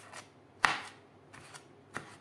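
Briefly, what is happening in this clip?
A knife chopping firm watermelon rind into cubes on a wooden cutting board.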